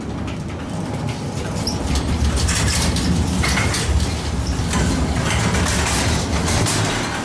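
Elevator doors sliding open, then wire shopping carts rolling out over the door sill with a rumbling rattle and several sharp clattering knocks in the middle of the stretch.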